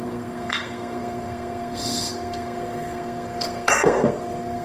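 Glass bottles and jars on a pantry shelf clinking and knocking as they are moved around: one sharp click just under a second in and a louder clatter of several knocks near four seconds, over a steady low hum.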